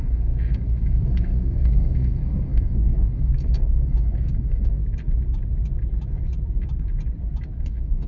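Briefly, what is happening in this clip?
Car driving at low speed with a steady low rumble of engine and road noise.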